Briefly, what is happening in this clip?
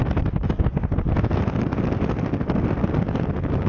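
Wind buffeting the microphone inside a moving car, over a steady rumble of road noise.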